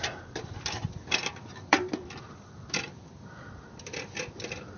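Irregular sharp knocks and clicks from climbing wooden boards built against a tree trunk, the loudest about one and a half seconds in.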